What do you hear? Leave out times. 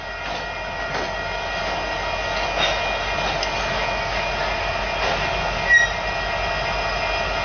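Freight cars rolling past: a steady low rumble with a regular clatter of wheels, and wheel squeal heard as steady high tones throughout.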